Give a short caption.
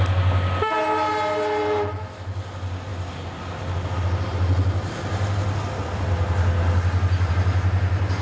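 Twin EMD two-stroke diesel locomotives passing under load with a steady low hum.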